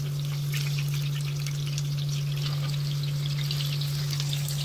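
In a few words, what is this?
frying food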